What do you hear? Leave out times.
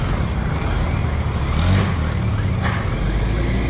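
Motorcycle engine running at low speed as the bike rides off, its note rising and falling with the throttle.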